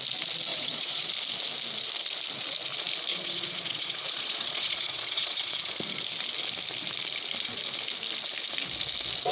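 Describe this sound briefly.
Pangas (pangasius) fish steaks frying in a pan of hot oil, rendered from the fish itself, with a steady, crackly sizzle.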